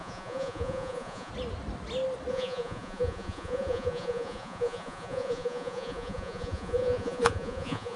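A flock of swallows twittering in faint high chirps, over a low, soft call from another bird repeated about twice a second, often in pairs. A single sharp click comes near the end.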